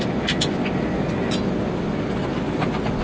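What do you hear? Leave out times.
Metal chopsticks clinking against a stainless steel bowl as food is picked up: a few scattered sharp clicks.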